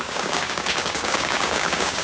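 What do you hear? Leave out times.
Rain pattering steadily on a clear plastic tent, a dense stream of small drop impacts.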